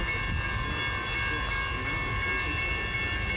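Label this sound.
train horn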